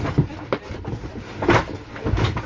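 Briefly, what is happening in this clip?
Bags of gear and a cardboard box being shifted and handled, giving irregular bumps, knocks and rustling.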